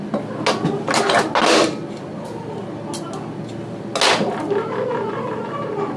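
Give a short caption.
Scattered clicks and taps of a soldering iron and hand tools against the metal terminals of an alternator's rectifier and regulator.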